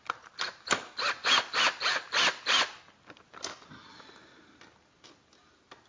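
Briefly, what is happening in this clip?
Ryobi cordless driver run in short trigger bursts on a bolt at a mini bike's rear wheel axle.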